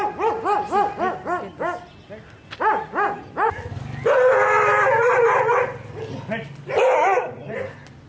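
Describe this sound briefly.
Dogs barking at a person walking by, in quick runs of short barks.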